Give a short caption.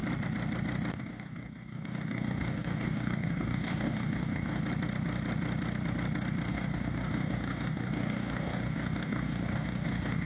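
The model aircraft's MVVS 152NP engine running steadily at idle, its propeller turning.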